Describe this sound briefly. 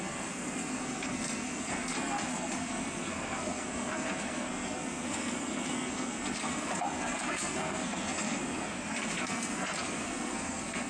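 Hyundai tracked excavator's diesel engine running steadily under load while it digs.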